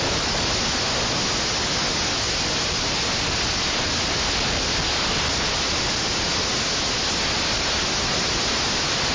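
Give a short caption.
Wind rushing over the microphone of a camera on a motorcycle cruising at highway speed: a loud, steady hiss-like noise in which no engine note stands out.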